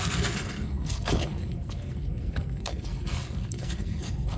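Steady low rumble of wind and water around a small wooden boat, with a few faint clicks and rustles from picking through the net's catch and plastic litter with tongs.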